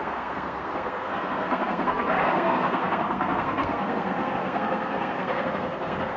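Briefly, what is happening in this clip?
A steam train running under a road bridge.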